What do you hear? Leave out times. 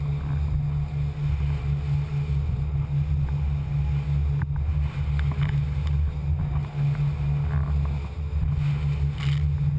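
Rigid inflatable boat running fast over the sea: a loud, steady, low rumble of engine, hull and wind, muffled by a sealed waterproof camera housing.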